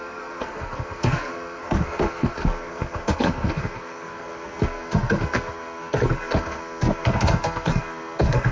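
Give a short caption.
Computer keyboard typing.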